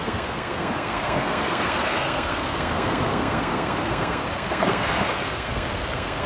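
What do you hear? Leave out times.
Sea waves washing onto the beach in slow surges, with wind rumbling on the microphone.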